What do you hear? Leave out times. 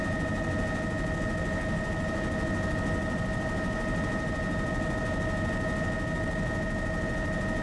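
Tour helicopter in steady flight, heard on board: a constant low engine and rotor rumble with a steady high whine over it.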